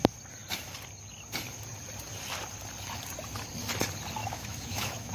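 Footsteps and the rustle and swish of leaves and stems as people push through dense ferns and undergrowth, with irregular knocks and a sharp snap about a third of half a second in. A steady high tone runs underneath.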